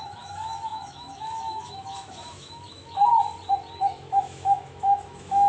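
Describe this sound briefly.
Caged zebra doves (perkutut) cooing.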